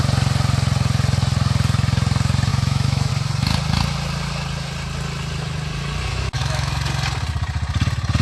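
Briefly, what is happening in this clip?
ATV engine held at high revs, working hard as the four-wheeler churns through a mud hole.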